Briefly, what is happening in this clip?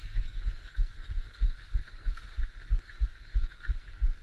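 Running footsteps jolting a head-mounted action camera.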